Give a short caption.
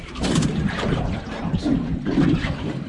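Wind on the microphone and water lapping around a small boat at sea, with scattered sharp knocks and clicks.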